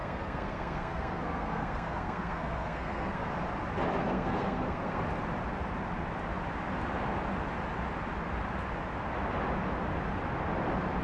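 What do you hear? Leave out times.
Steady low rumbling outdoor background noise.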